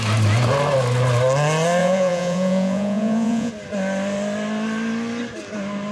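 Rally car passing at speed and accelerating away down the stage: its engine note drops low, then climbs steadily as it pulls through the revs, cuts out briefly about three and a half seconds in, then holds steady as the car goes off into the distance.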